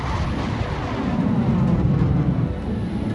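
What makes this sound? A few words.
jet aircraft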